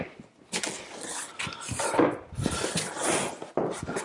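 Large cardboard box being opened by hand: the flaps scrape and rustle as they are pulled back, with a sharp knock about two seconds in.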